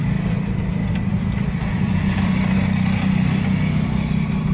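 A steady, low engine drone.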